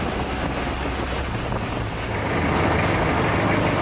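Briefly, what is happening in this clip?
Long-tail boat's engine running steadily under way, with water rushing along the hull and wind on the microphone.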